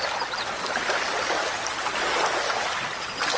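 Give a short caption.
Mountain stream running, a continuous rushing of water that swells and eases in slow waves.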